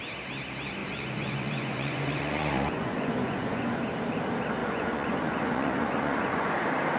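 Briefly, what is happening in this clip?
Light city street traffic: a few cars driving past and moving through an intersection.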